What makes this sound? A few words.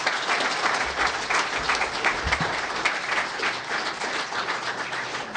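audience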